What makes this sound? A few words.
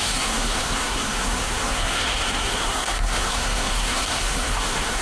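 computer keyboard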